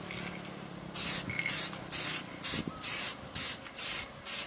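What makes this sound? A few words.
spray can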